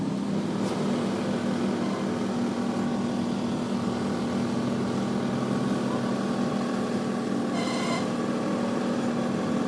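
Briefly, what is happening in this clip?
A small engine running steadily, a constant hum.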